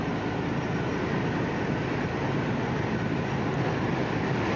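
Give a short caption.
Steady engine and road noise inside the cab of an HGV container truck on the move, with a faint high whine.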